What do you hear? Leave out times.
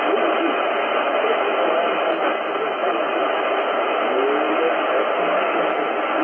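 Weak shortwave broadcast from Rádio Clube do Pará on 4885 kHz, played through an Icom IC-R71E communications receiver in upper sideband: a faint voice under steady hiss and static, with all treble cut off sharply by the receiver's narrow filter.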